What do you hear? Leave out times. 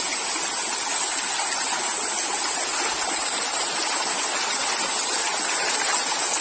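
Small rocky stream running over stones: a steady, even rush of shallow water, with a steady high-pitched whine above it.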